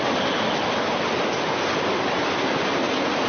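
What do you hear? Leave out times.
A steady, even rushing hiss with a few faint clicks scattered through it.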